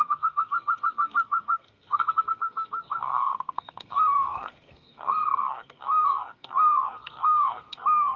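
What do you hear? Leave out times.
A caged dove calling: a fast rattling trill.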